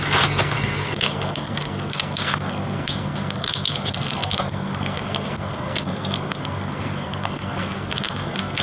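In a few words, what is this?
scissors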